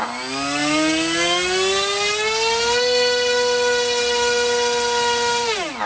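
NTM Prop Drive 2836 2200kV brushless motor spinning a 7x5 TGS sport prop on 3S: a whine that rises in pitch as the throttle comes up, holds steady for about three seconds, then falls away as it spins down near the end. The prop is too heavy a load for the motor, which is struggling to turn it and drawing about 81 amps on a 50 amp speed controller.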